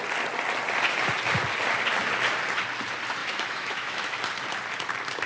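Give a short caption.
Audience applauding, many hands clapping at once.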